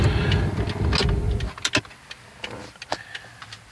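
Hazard-warning flasher relay clicking in a stopped car, over the car's low running rumble, which cuts off a little under two seconds in; after that only the soft, regular clicks remain.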